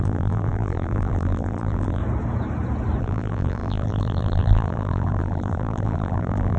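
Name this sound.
bird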